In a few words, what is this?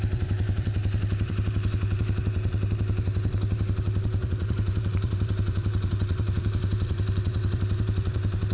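ATV engine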